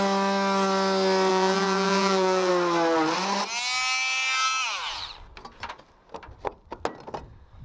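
Corded oscillating multi-tool buzzing as it cuts through a metal roof vent pipe. Its pitch sags around three seconds in as the blade bites, and it stops about five seconds in. A few light clicks and knocks follow.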